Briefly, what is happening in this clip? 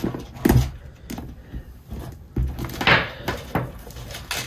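Handling noises from a leather handbag being turned over and worked with by hand: soft rustles and a few light knocks.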